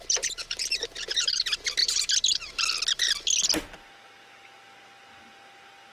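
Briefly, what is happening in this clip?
Fast-forwarded recording of a LaserPecker Pro laser etcher at work.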